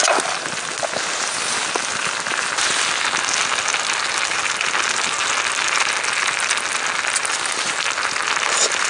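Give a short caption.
Food sizzling over a camp stove.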